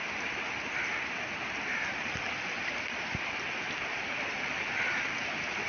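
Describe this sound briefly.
Steady rushing of floodwater flowing across a flooded field, with a couple of sharp ticks.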